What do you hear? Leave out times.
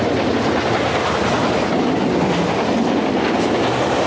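Passenger cars of a train rolling past close by at speed.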